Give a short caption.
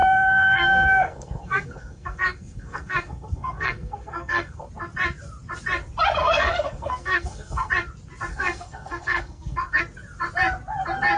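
Farmyard chickens: hens clucking in short rapid notes throughout.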